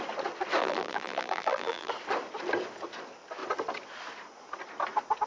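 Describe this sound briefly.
A flock of young chickens, about three to four months old, clucking and peeping in a busy run of short calls that thins out later.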